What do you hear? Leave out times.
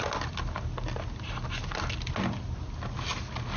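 Crunchy baked coconut chips being chewed.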